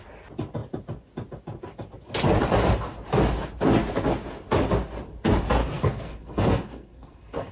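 Soft thumps and rustling on a duvet-covered bed as a cat pounces after a feather wand toy that is being swept across the covers. Faint light clicks come first, then about half a dozen sharper thumps in the second half.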